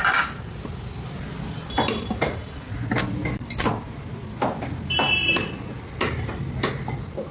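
Heavy meat cleaver chopping goat meat and bone on a wooden stump block: a run of sharp, irregular chops, roughly one or two a second. Near the middle, one blow leaves a short metallic ring. A steady low rumble runs underneath.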